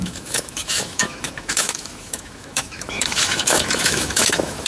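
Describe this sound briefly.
Garden tools digging into crumbly soil.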